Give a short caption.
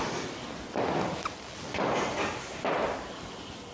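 Stiletto heels of leather knee-high boots clicking on a hard studio floor.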